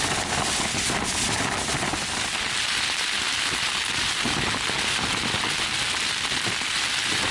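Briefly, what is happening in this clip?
Wild Country Cloud Peak 2 tent battered by strong wind, heard from inside: a dense, steady rush of fabric buffeting, with wind rumble on the microphone.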